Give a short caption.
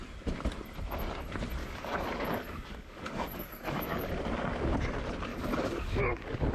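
Mountain bike descending rough, muddy singletrack: tyres and frame rattling over dirt, roots and rocks, with wind on the microphone and the rear freehub ticking fast in stretches while coasting.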